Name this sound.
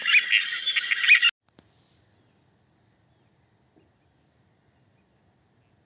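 ducks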